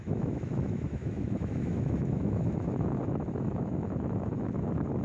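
Strong wind buffeting the microphone over heavy seas breaking along an oil tanker's side and washing across its deck, the noise growing louder just under half a second in.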